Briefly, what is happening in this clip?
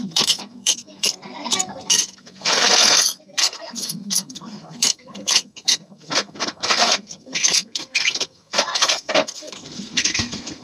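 Metal cutlery and glassware clinking as they are set into a dishwasher's wire racks: many sharp clinks.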